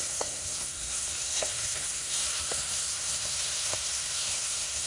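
Deer heart pieces frying in butter in a small frying pan on a campfire, a steady sizzle. A few light taps sound as the pieces are turned with a stick.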